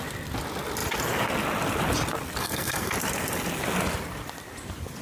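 Mountain bike rolling over a dirt trail: tyre noise on dirt with scattered sharp clicks and knocks from the bike, the loudest about a second and two and a half seconds in, fading near the end.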